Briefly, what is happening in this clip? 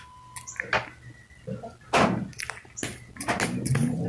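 A Java macaque grooming a person's hair close to the microphone: a string of sharp, irregular clicks and rustles as it picks through the hair.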